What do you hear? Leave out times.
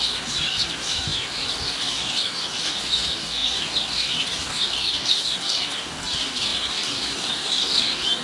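A foraging flock of house sparrows and common grackles, a dense, continuous chatter of short chirps and calls with no breaks.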